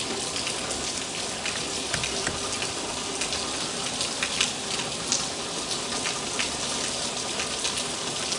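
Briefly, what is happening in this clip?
Steady rain: an even hiss with many separate drops ticking sharply on a surface.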